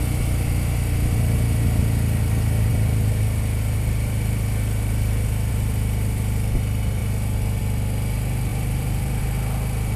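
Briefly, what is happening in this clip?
Touring motorcycle's engine running steadily under way, a low rumble heard from the saddle, its pitch drifting slightly up and down with road speed.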